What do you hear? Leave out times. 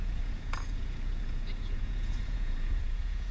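Sportfishing boat's engine idling as a steady low rumble.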